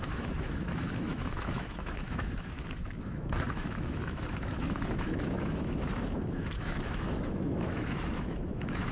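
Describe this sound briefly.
Mountain bike descending a loose loam trail at speed: a steady rush of wind buffeting the microphone over the tyres in loose dirt, with frequent clicks and rattles from the bike.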